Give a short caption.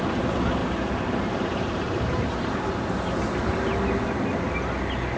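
Steady low rumble of NSW 81 class diesel-electric locomotive 8169, an EMD V16 two-stroke, hauling a container train.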